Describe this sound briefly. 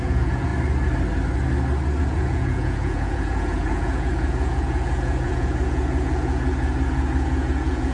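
A large motor yacht's diesel engines running at a steady low rumble while manoeuvring, with the hiss of propeller wash churning the water.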